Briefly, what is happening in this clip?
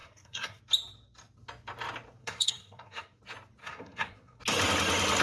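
Light metallic clicks and taps as a bolt is started by hand.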